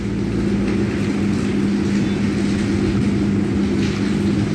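A steady background hum with an even hiss under it, unchanging throughout, with no single sound standing out.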